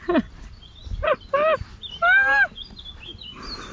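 A woman's short, startled yelps, three quick falling cries, then a longer high-pitched squeal about two seconds in, as a hornet flies at her. Faint bird chirps sound behind.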